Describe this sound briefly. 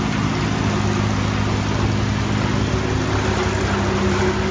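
Engines of a truck-mounted auger drill rig and a skid-steer loader running steadily, with small shifts in pitch and level.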